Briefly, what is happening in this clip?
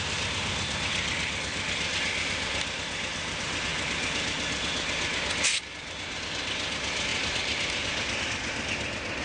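Canadian National GE C44-9W and C40-8M diesel-electric locomotives passing close by, their engines running under load.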